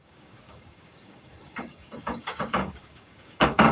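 A bird calling: a quick run of about eight short, high, rising chirps, evenly spaced. A loud bump and rustle follow near the end.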